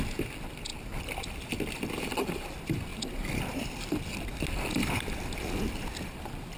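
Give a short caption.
Kayak paddling: the double-bladed paddle dipping and splashing, with scattered sharp knocks of the paddle against the plastic hull over lapping water.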